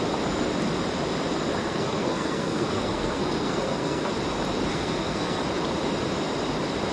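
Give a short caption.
Steady rushing of a mountain stream.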